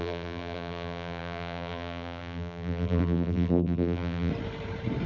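Mini excavator's engine running under hydraulic load while the machine digs and swings its arm and bucket across. It runs fairly evenly at first, then gets louder and rougher from about two and a half seconds in as the arm swings over.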